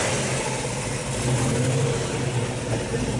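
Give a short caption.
Chromed 350 cubic-inch V8 with an Edelbrock four-barrel carburettor and headers, running.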